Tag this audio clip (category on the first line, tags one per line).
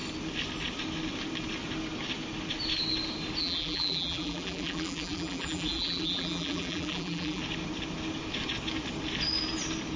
Soundscapes > Nature
alice-holt-forest
soundscape
Dendrophone
artistic-intervention
sound-installation
modified-soundscape
data-to-sound
natural-soundscape
raspberry-pi
phenological-recording
weather-data
field-recording
nature